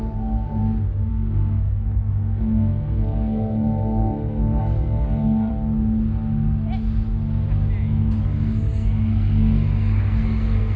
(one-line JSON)
{"title": "Cetatuia Park, Klausenburg, Rumänien - Cluj, Cetatuia, Fortess Hill project, rocket lift off", "date": "2014-05-25 23:00:00", "description": "At the monument of Cetatuia. A recording of the multi channel night - lift off composition of the temporary sound and light installation project Fortress Hill. phase 1 - awakening of the mountain - phase 2 - shepard spiral scale - phase 3 - rocket lift off - phase 4 - going into space - phase 5 - listening through the spheres (excerpt) - total duration: 60 min.\nNote the roof of the monument rattling and resonating with the sound waves.\n- headphone listening recommeded.\nSoundmap Fortress Hill//: Cetatuia - topographic field recordings, sound art installations and social ambiences", "latitude": "46.77", "longitude": "23.58", "altitude": "396", "timezone": "Europe/Bucharest"}